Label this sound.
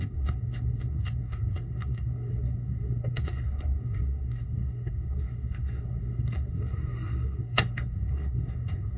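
ink applicator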